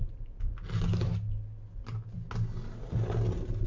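A plastic safety box cutter slicing along the packing tape on a cardboard case seam: scratchy cutting strokes, one about a second in and a longer one around three seconds in.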